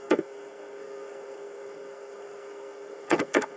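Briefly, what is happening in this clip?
Computer mouse button clicking, seven short groups of sharp clicks, mostly pairs, over a faint steady hum.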